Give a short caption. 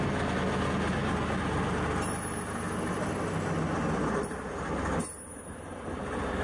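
Plymouth switcher locomotive's engine running steadily as it pulls a caboose past at low speed, growing louder as it approaches and passes.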